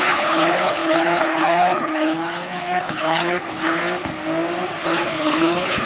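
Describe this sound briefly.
A car drifting or doing donuts.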